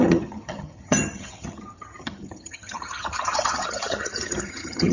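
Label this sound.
water pouring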